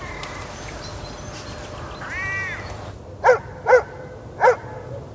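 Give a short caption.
A dog barking over and over.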